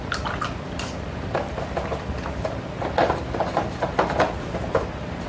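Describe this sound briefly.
Wet watercolour brush at work.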